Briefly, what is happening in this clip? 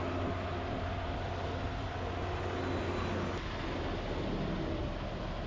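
Heavy diesel trucks running close alongside a bicycle on a highway, with road and wind noise.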